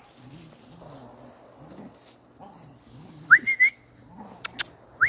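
Two whistled recall signals to puppies, each a quick upward swoop settling on a held high note, about two-thirds of the way in and again near the end, the second a little longer. A few faint clicks fall between them.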